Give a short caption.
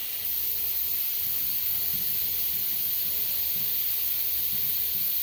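A steady high hiss that steps up and down in level a few times.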